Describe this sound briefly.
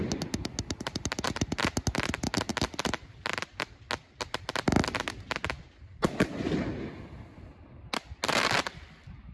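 Winda Chroma Chameleon Premium, a 99-shot 500-gram zipper cake, firing.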